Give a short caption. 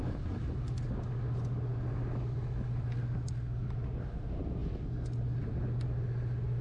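Boat engine running with a steady low drone, under wind and water noise, with scattered light clicks and rattles.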